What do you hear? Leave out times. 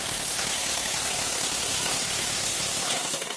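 Multi-barrel rotary minigun firing a long burst, its shots blurred into one continuous buzz.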